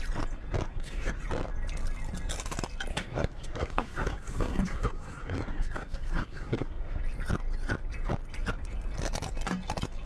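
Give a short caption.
Thin sheets of clear ice being bitten and crunched, close to a clip-on microphone: a dense, unbroken run of sharp cracks and crackles.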